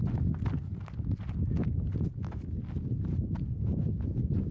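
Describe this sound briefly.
A child's footsteps on dry dirt and gravel: a quick, irregular run of crunching steps over a steady low rumble.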